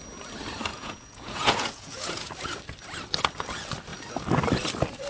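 Radio-controlled rock crawler working over rocks: its small electric motor and gears whirring, with irregular knocks and clatter as the tyres and chassis hit stone.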